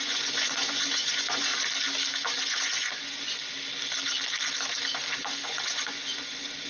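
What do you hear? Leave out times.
Onion and tomato masala sizzling in hot oil in a karahi, with a wooden spoon stirring and scraping in many short clicks against the pan.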